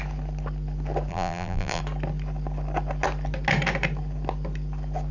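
A handful of sharp small metallic clicks at uneven intervals, the loudest a little past halfway, as staples are pried out of a stapled satin-fabric cone with the remover end of a handheld stapler, alongside handling of the fabric.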